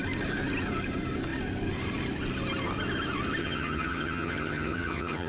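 Spinning reel being cranked steadily, reeling a hooked perch in toward the boat; a wavering higher whine runs through the second half.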